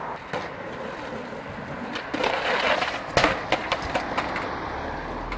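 Skateboard wheels rolling on stone paving, then a quick clatter of sharp knocks about three and a half seconds in as the board hits the flagstones in a fall.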